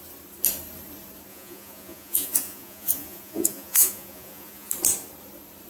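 Small neodymium magnet balls snapping together under the fingers: about eight sharp, irregular clicks, some in quick pairs.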